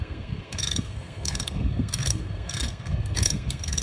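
Ratchet wrench clicking in about six short bursts as it turns the worm shaft of a Saginaw power steering gearbox.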